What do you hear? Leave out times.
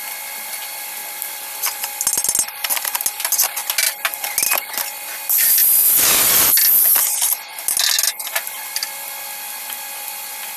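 Workshop hand-tool work: irregular clicks, scraping and rubbing.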